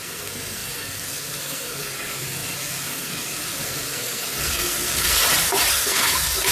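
Strips of boneless chicken sizzling steadily in hot oil in a frying pan. A little under four and a half seconds in, a steel spatula starts stirring them, adding louder, uneven scraping strokes against the pan.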